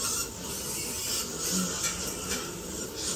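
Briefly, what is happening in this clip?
A pen full of piglets: a steady jumble of short grunts and the scuffing and shuffling of many trotters on wet concrete.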